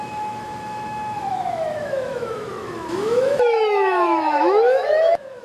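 Japanese fire engine sirens wailing: a tone held for about a second and a half, then slowly falling and rising again. The sound cuts abruptly to another siren about two-thirds of the way in and again near the end, the last one fainter.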